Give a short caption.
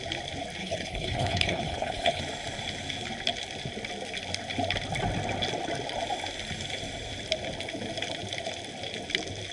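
Scuba diver's breathing underwater.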